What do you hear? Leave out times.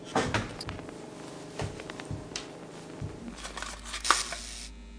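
Scattered small knocks and clatters of objects being handled.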